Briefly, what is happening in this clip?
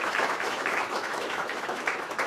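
An audience applauding.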